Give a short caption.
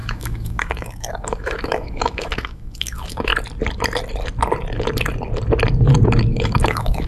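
Close-miked biting and chewing of an earth gummy with a red jelly centre.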